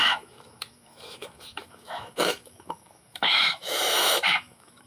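Several short, breathy puffs and exhales from a man's mouth while eating, the longest a hissing blow through pursed lips about four seconds in.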